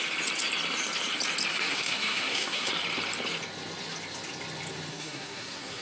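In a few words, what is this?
dab rig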